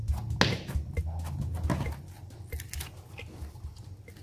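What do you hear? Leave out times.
Hands squeezing, pressing and stretching soft fluffy slime, giving scattered wet clicks and small crackling squishes.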